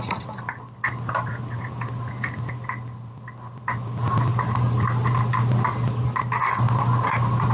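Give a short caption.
Clicks, knocks and rattles of small hard objects such as beads and tools being handled and put away while a beading work area is tidied.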